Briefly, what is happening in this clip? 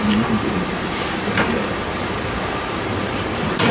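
Pork chops browning in a frying pan over a gas burner, with a low steady sizzle.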